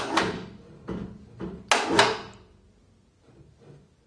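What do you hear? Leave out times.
Metal clanks and knocks as a reel mower's cutting unit is set onto a reel grinding machine and clamped in place.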